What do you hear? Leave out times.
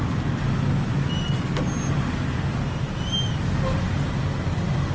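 A heavy truck engine running steadily, most likely the crane truck powering its hydraulic boom during the lift, over passing road traffic. Short high chirps sound now and then.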